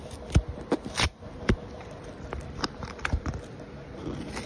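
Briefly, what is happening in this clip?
Paper courier envelope being handled and opened by hand: irregular crackles and scrapes with scattered sharp clicks.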